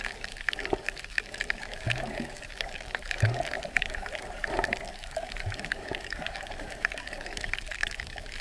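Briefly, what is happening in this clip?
Underwater sound from a camera in a waterproof housing while snorkelling over a reef: a steady muffled hiss with many short crackling clicks and soft, irregular sloshing pulses.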